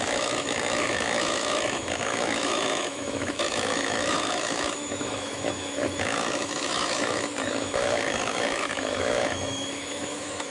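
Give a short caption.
Electric hand mixer running steadily, its twin beaters churning sponge cake batter in a metal bowl.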